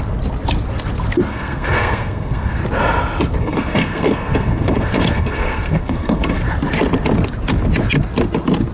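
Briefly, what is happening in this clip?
Wind rumbling on the microphone over a kayak on open water.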